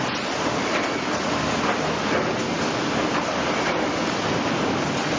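Small-log sawmill line running: a loud, steady wash of machinery noise from chain transfers, rollers and saws, with faint clattering of boards moving on the conveyors.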